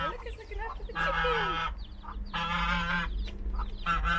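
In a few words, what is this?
pigeon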